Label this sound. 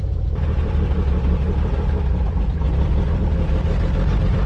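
truck engine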